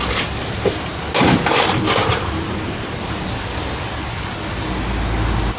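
A thin 1 mm polystyrene sticker sheet being handled and fitted against the side of a large cardboard box. A few short rustling, flapping knocks come in the first two seconds, the loudest about one and a half seconds in, then a low steady hiss.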